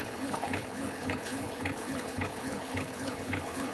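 Keurig single-serve coffee maker brewing a cup: its pump buzzes in an even pulse a little under twice a second.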